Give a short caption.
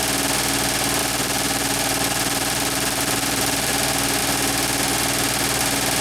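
Beko WTK104121W front-loading washing machine spinning its drum at a steady speed: an even motor whine and hum that holds the same pitch and level throughout.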